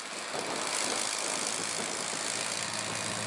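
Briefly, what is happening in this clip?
Komatsu D53P crawler bulldozer's diesel engine running steadily as it pushes dirt with its blade, a low hum under the engine noise dropping away and coming back several times.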